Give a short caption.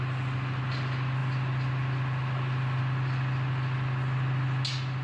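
Engine idling steadily with a constant low hum, under a few sharp metal clicks and clanks from hand work on the truck frame.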